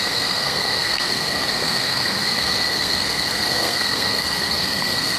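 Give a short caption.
Steady chorus of insects: two unbroken high-pitched trills that carry on without a break.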